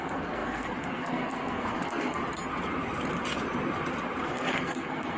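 Rustling and crinkling of a shopping bag and clothes being handled, with a couple of sharper clicks, over a steady background hiss.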